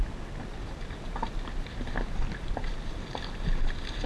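Dogs drinking and wading in a shallow muddy puddle: faint, irregular small splashes and clicks.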